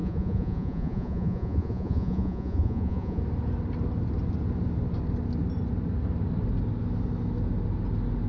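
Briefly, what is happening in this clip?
A boat's engine running steadily under way: a low, even drone with a hum of rushing wind and water.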